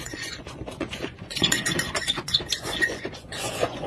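Close-up eating sounds: wet chewing and mouth smacking, mixed with chopsticks clicking against a ceramic plate. The clicks and smacks come thick and fast from about one and a half seconds in.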